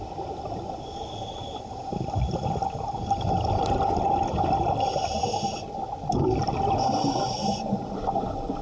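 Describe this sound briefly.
Scuba diver breathing through a regulator underwater.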